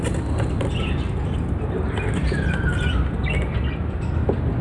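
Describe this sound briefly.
Budgerigars chirping faintly now and then.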